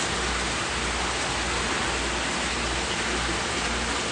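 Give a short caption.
Steady rushing and splashing of water in a seawater aquarium tank from its circulation or aeration, with a steady low hum underneath.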